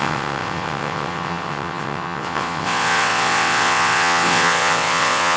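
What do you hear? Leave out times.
KTM X-Bow race cars' engines revving hard on track, the pitch climbing and dropping again and again as they run through the gears. The sound is broken by several abrupt cuts between takes.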